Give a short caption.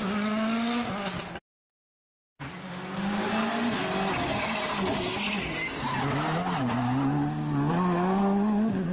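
Rally cars powering through a hairpin, their engines revving hard, the pitch climbing and dropping back again and again with the gear changes.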